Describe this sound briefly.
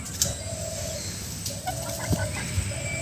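Young Aseel chicken clucking.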